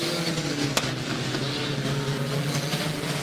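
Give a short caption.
Engines of several banger racing cars running and revving on a dirt oval, their pitches rising and falling as they race past, over a general track noise.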